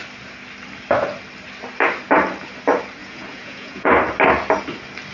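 Stone pestle pounding red chilli, garlic and salt in a stone mortar: about eight dull knocks, spaced out at first and coming faster from about four seconds in.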